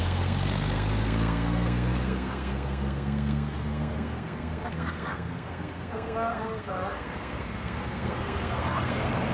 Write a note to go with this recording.
Soldiner Straße/Koloniestraße, Berlin - traffic, passers-by. Soldiner Straße and Koloniestraße are both streets with moderate traffic. After a few minutes, several workers gather around the two bus stops. They continue their chatting and laughing from one side of the street to the other until they finally catch their bus. Thanks to the near Tegel airport there is no place in Soldiner Kiez without aircraft noise. [I used the Hi-MD-recorder Sony MZ-NH900 with external microphone Beyerdynamic MCE 82], Soldiner Straße/Koloniestraße, Berlin - Verkehr, Passanten. Sowohl die Soldiner Straße als auch die Koloniestraße sind mäßig befahren. Nach einer Weile sammeln sich mehr und mehr Arbeiterinnen an den beiden Bushaltestellen. Bis sie einsteigen und abfahren, führen sie ihr Gespräch auch über die Straße hinweg fort. Durch den nahen Flughafen Tegel gibt es keinen Ort im Soldiner Kiez, an dem nicht in regelmäßigen Abständen Fluglärm zu hören wäre.